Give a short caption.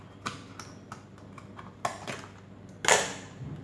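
Scattered light clicks and knocks of objects being handled, irregular.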